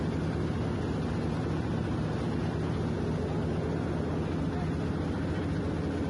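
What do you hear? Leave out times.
Large peanut-shell grinding machine running steadily, a loud, even machine drone with a constant low hum.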